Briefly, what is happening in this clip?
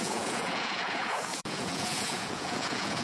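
Wind buffeting the microphone and sea water rushing and splashing along the hull of a small open boat under way, its outboard motor running underneath. The noise is steady.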